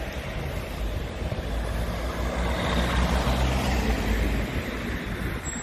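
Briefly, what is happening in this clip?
Road traffic: a motor vehicle drives past close by.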